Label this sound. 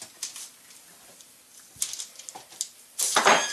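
table knife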